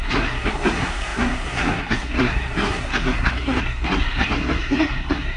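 Train running on rails: a steady, rhythmic clatter of wheels with a hiss.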